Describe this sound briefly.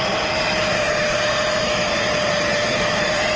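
Carpet extractor's vacuum motor running steadily with a high, steady whine, its wand being drawn across car floor carpet.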